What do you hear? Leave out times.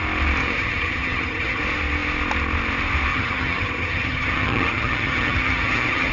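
Suzuki DR-Z400's single-cylinder four-stroke engine running as the dirt bike is ridden, heard from on the bike itself.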